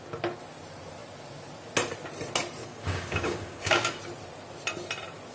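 Metal cake tin knocking and scraping against the inside of a pressure cooker as it is lifted out with a cloth: a handful of sharp metal clanks, the loudest about two and four seconds in.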